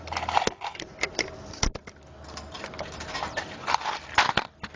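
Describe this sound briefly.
Slot machine in an arcade, with irregular clicks and knocks and brief pitched tones as the game awards ten free games.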